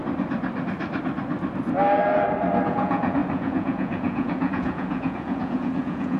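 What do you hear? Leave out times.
Ja 1271, a New Zealand Railways Ja-class 4-8-2 steam locomotive, and its train run past with a steady rumble that swells and eases a few times.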